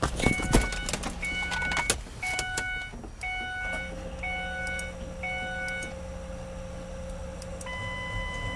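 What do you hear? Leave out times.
Car door and keys handling.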